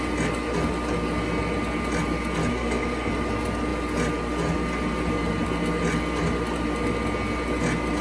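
Vintage IBM PC disk drives working through a DOS copy: irregular mechanical clicks and chatter from the heads of the 5¼-inch floppy drive reading and the 20 MB MFM hard disk writing, with verify on so every file is read back. Under it runs the machine's steady hum and whine.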